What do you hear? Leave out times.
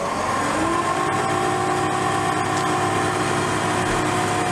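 Hydraulic system of an Altec DC47TR digger derrick running as the boom is retracted and swung, a steady mechanical whine with the truck's engine pulling the pump. The pitch steps up and down as the controls change.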